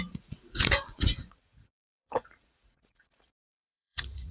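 A person drinking water: a few short wet sips or gulps in the first second and a half and a faint one a little later, then a click near the end.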